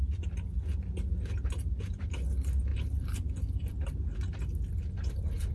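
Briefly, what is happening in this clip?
Close-up chewing of a mouthful of chicken salad sandwich, with many small wet mouth clicks and smacks at an uneven pace, over a steady low hum.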